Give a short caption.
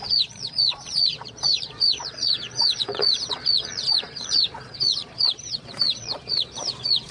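Baby chicks and ducklings peeping continuously.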